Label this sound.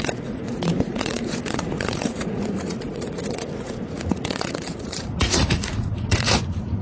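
tape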